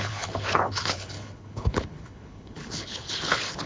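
Page of a picture book being turned by hand: paper rustling and sliding, with a soft knock about two seconds in. A low hum in the background stops at the same moment.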